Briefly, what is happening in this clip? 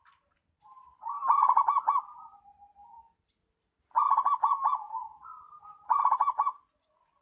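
Zebra dove (perkutut) cooing.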